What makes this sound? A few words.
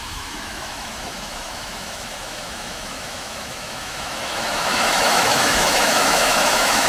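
waterfall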